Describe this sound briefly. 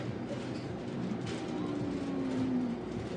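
Steady, loud shop background noise inside a doughnut shop: an even rumble with faint clatter and indistinct tones, and no clear voices.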